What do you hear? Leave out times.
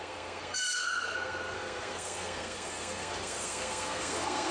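Diesel locomotive LJ M36 approaching and passing at speed.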